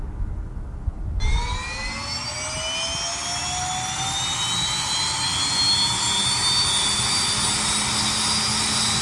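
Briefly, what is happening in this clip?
Pilatus PC-12 NG's Pratt & Whitney Canada PT6A-67P turboprop starting.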